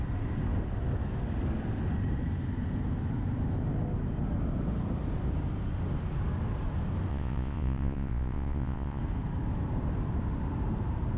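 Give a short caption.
Steady city street traffic, a mix of engines and tyres, heard from a moving bike with wind buffeting the microphone.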